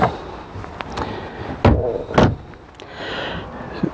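Two wooden overhead cabinet doors thunking shut, one about half a second after the other.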